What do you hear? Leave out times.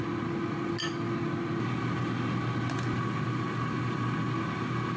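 Plates and cutlery clinking and scraping in a meal being served and eaten, with a few sharp clinks standing out.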